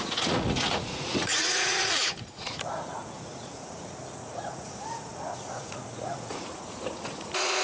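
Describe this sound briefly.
Bosch angle grinder running and grinding down a metal blade held in locking pliers, a steady high whine with a harsh hiss.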